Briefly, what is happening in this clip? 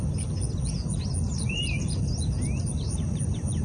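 Outdoor evening ambience: birds calling in short, scattered chirps and whistles over a steady high-pitched insect drone, with a low steady rumble underneath.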